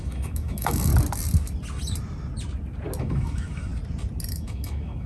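Fishing reel buzzing in short bursts from about four and a half seconds in, as line is worked during the fight with a hooked queenfish. A few knocks about a second in, over a steady low rumble.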